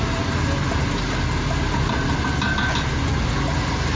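Wooden spoon stirring a boiling tomato base in a steel pot, with a few light knocks of the spoon on the pot about two to three seconds in, over a steady hum.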